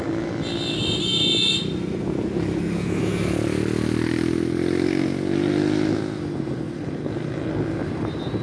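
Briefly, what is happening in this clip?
Motorbike engine running while being ridden along a road.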